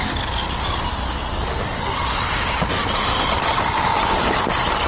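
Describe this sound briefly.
Radio-controlled Tamiya Holiday Buggy's electric motor and gears whining in bursts as the throttle is worked.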